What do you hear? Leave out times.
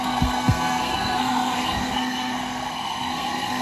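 Handheld hair dryer running steadily.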